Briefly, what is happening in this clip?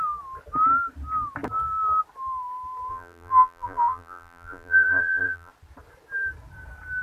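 A person whistling a slow tune, one pure note wandering up and down in short phrases with brief breaks, over faint low rustling.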